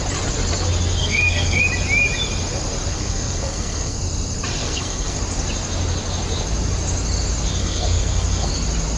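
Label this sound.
insects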